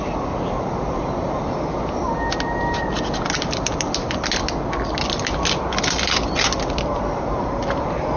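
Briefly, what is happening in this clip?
Outdoor background noise with faint, scattered bird chirps.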